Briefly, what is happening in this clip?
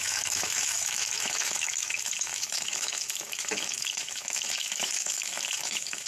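Hot oil sizzling and crackling in a frying pan as a dulong and egg omelette shallow-fries: a steady hiss dense with small pops.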